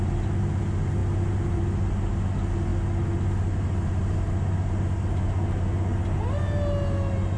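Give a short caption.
A fire truck's diesel engine and road noise run steadily as it drives.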